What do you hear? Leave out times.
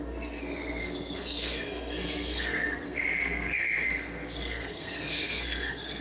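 Birds chirping in forest ambience.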